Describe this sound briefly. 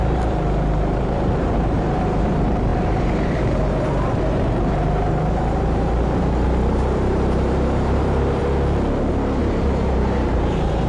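Kart engine running hard, heard close up from on board the kart, its pitch falling and rising again and again as the kart slows and accelerates around the track. Loud throughout.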